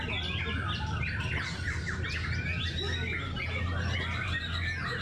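Many caged white-rumped shamas (murai batu) singing at once: a dense, unbroken tangle of overlapping whistled phrases and quick rising and falling notes, over a steady low hum.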